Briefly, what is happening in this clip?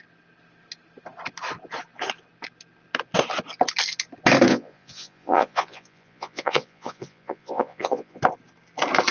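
A sealed cardboard trading-card box being cut open and handled: a run of sharp clicks, scrapes and crinkles of cardboard and wrapping.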